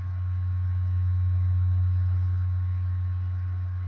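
A steady low hum that swells a little and then eases off, with a faint thin high tone running under it.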